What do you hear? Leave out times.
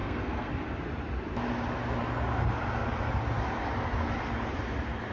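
Jet airliner engine noise from an airport runway: a steady rumble and hiss.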